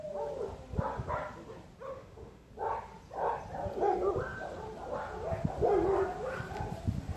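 A dog vocalizing at a cat in a series of short, irregular calls, heaviest in the second half. At the start, a cat's falling meow trails off.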